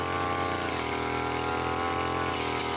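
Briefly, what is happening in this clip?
Backpack brush cutter's small petrol engine running at high speed while its circular blade cuts grass and saplings.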